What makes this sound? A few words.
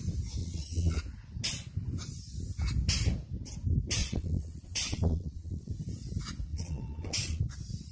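spray gun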